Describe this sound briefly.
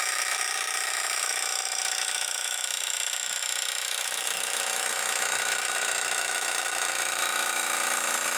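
Small battery-powered DC motor of a homemade plastic-bottle boat whirring with a high whine.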